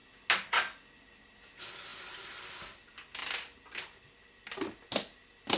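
A Lock & Lock plastic food container being shut: a couple of sharp clicks, a brief rush like running water, then a series of sharp snaps as the clip-lock lid's flaps are pressed down.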